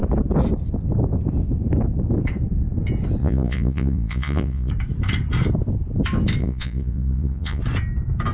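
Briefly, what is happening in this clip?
Metal clinking and knocking, many short irregular strikes, as a steel pin and bracket are worked on a John Deere planter's adjustment, over a steady low rumble.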